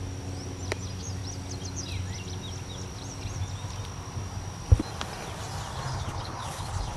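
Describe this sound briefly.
Summer meadow ambience: a steady high-pitched insect drone.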